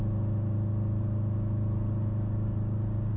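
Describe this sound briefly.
Subaru WRX STI's turbocharged boxer four with an aftermarket Invidia exhaust, heard from inside the cabin: a steady low drone at autobahn cruising speed with tyre and wind noise.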